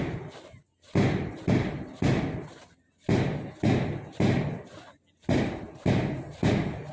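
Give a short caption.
A drum beaten in a steady marching rhythm: groups of four strokes.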